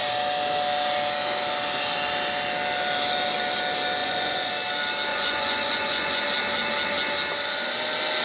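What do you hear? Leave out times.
Handheld electric heat gun running steadily, melting leather preservative into a leather axe mask.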